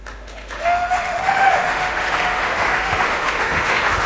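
Audience applauding, starting suddenly about a second in and keeping up steadily, with one held whoop from the crowd as it begins.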